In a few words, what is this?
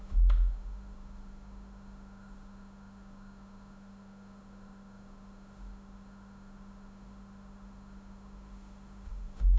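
snooker balls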